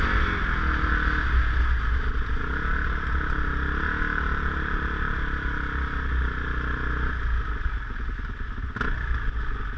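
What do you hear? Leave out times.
Dirt bike engine running under way, heard from the bike itself as it crosses rough grass; the revs rise and fall several times as the throttle is opened and closed, over a steady low rumble.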